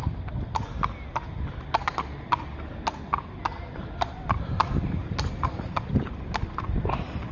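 Hooves of a horse walking on a tarmac road, striking in a steady, even clip-clop.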